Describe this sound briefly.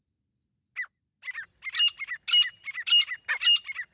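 Grey francolins calling.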